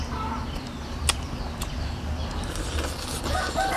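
A rooster crowing: one long call begins about three and a half seconds in, held level in pitch. A single sharp click comes about a second in.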